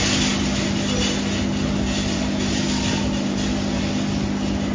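Straight razor scraping in short, faint strokes through moustache and beard stubble, over a steady mechanical hum.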